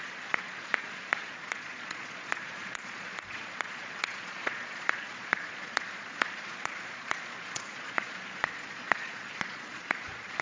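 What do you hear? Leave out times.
Audience applauding.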